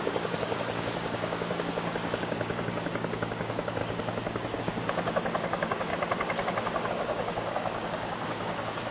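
Helicopter rotor beating steadily overhead, a fast, even pulse that holds at the same level throughout.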